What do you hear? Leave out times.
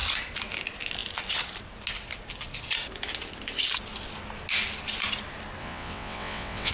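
Pleated paper cake cups crinkling and clicking as they are picked up, pressed open and set down by gloved hands, in irregular sharp rustles.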